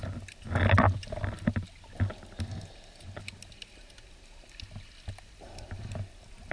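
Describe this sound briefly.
Water sloshing and moving around an underwater action camera just below the surface: uneven muffled low rumbles with scattered sharp clicks and knocks.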